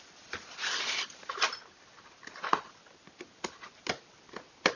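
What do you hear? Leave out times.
Scattered small clicks and light scrapes of a small screwdriver and tweezers fitting two tiny screws into the metal frame of an LCD panel.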